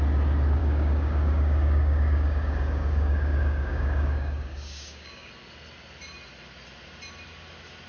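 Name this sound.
locomotive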